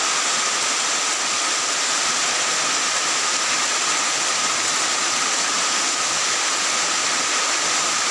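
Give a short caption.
Heavy rain falling steadily on clay-tiled and corrugated roofs: a dense, even hiss with no let-up.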